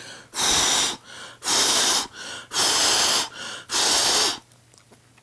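A person blowing on hot food to cool it: four strong puffs of breath about a second apart, with weaker breaths between them.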